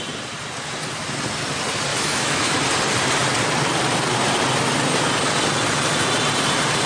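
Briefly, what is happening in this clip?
Heavy scooter traffic heard from the back of a moving motorbike: the steady drone of small motorbike engines under road and wind noise.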